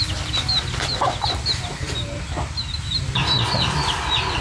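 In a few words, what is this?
chick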